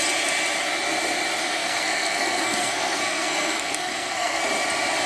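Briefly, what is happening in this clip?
Small handheld electric hair dryer running steadily, blowing air onto burning charcoal in a barbecue grill to fan the coals.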